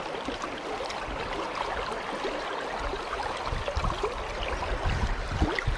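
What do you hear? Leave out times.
River current rushing steadily.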